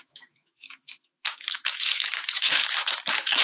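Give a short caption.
Cellophane wrappers of Mosaic NFL football cello card packs being torn open and crinkled by hand.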